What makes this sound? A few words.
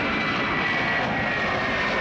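jet airliner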